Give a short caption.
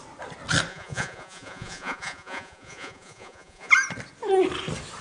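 Two Labrador retrievers, a puppy and its mother, play-fighting: scuffling, thuds and panting.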